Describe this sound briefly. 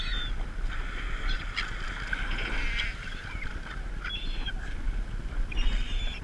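Gulls calling: a string of short, separate squealing calls, several of them overlapping, over a steady low rumble.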